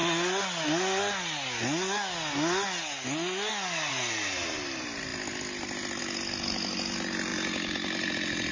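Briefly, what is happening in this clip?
Stihl MS 361 two-stroke chainsaw cutting wood at high revs. Its engine pitch dips and recovers over and over under load, and rises sharply again several times.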